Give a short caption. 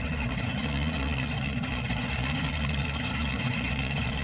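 Twin 800 hp Teague carbureted engines of a DCB F34 catamaran powerboat idling steadily, with no revving.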